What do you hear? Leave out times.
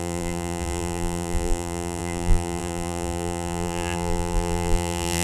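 A steady hum made of several fixed tones that never change pitch, over a low rumble with a few soft thumps.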